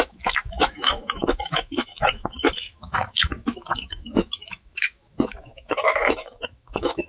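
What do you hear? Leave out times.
Close-miked chewing with wet mouth clicks and smacks.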